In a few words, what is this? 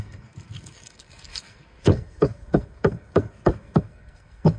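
knife chopping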